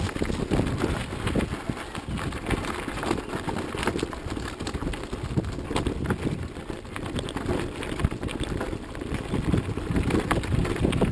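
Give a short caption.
Mountain bike rolling down a loose gravel road: the tyres crunch over the stones and the bike rattles and clatters over the bumps, a steady rumble full of small clicks.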